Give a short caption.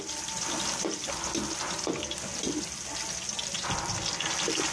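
Chopped garlic sizzling in hot oil in a pan while it is stirred, a steady hiss broken by frequent sharp pops and clicks.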